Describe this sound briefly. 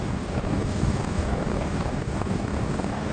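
Multirotor drone's electric motors and propellers spinning up for takeoff, a rising whine that settles into a steady buzzing hum in flight.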